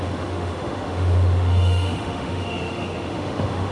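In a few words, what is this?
traffic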